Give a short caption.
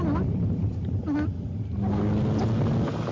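Car engine droning steadily, heard from inside the car while driving.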